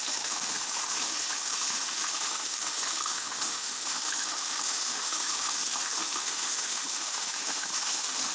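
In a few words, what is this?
water fountain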